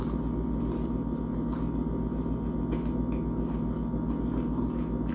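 Steady low electrical hum of a quiet room, with a few faint crunches of a battered onion ring being bitten and chewed near the start and again near the end.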